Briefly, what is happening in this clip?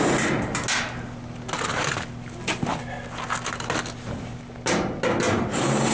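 Sheet-metal panels of a clothes dryer scraping and rattling as they are worked loose and handled with gloved hands, with scattered knocks and clicks.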